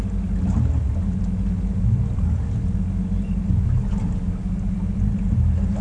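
Boat's outboard motor running steadily at low speed, a continuous low hum and rumble.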